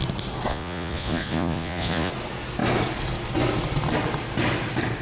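Irregular handling noise: a string of sharp knocks, taps and rustles over a steady low hum.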